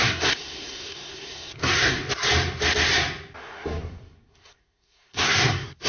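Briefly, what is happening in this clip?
Cordless drill/driver driving screws into the panels of a wooden drawer box.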